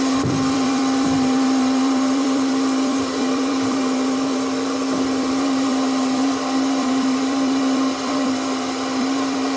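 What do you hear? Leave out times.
Small electric popcorn machine running, its fan giving a steady whir with a constant hum while it heats the kernels.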